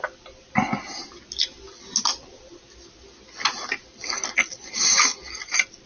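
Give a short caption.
A person chewing a big mouthful of fried rice close to the microphone: soft, irregular wet chewing and small mouth clicks.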